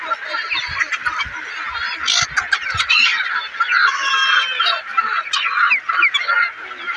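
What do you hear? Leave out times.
A large flock of chickens clucking and calling continuously, many birds overlapping at once.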